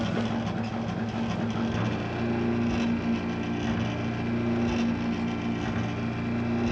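Stepper motors driving the mirrors of a club scanner light, making a loud steady hum whose pitch changes every second or two as the mirrors move. The unit is still making a lot of noise.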